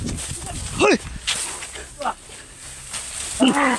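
A man's voice calling out "hoi" about a second in, the pitch falling sharply, with further falling calls near the end.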